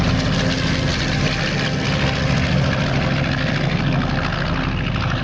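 Twin-engine airplane's engines droning steadily in flight.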